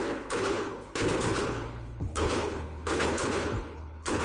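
Gunfire on a shooting range: about eight shots in quick succession, roughly half a second apart, each followed by a long fading tail.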